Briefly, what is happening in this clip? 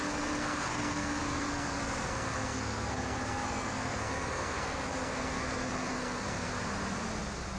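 Jeep CJ5 engine running at low speed as it crawls over gravel.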